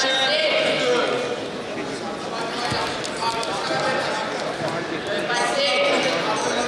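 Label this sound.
shouting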